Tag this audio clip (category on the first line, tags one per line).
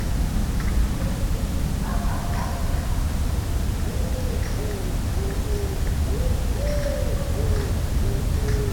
Soundscapes > Nature
alice-holt-forest
raspberry-pi
weather-data
modified-soundscape
Dendrophone
phenological-recording
natural-soundscape
artistic-intervention
soundscape
field-recording
sound-installation
data-to-sound
nature